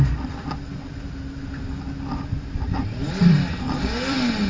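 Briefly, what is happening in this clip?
Honda CB125F motorcycle crashing into a rocky roadside verge.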